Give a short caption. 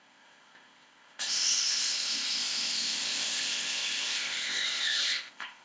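Cordless drill driving a screw through a wooden spar into the trailer's roof framing.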